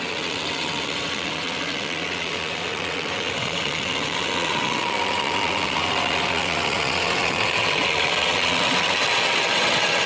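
Farm tractor's diesel engine running steadily as the tractor drives along a muddy track, growing gradually louder as it comes closer and loudest near the end.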